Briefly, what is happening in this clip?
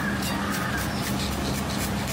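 Paintbrush with chalk paint brushing along the edge of a wooden coaster.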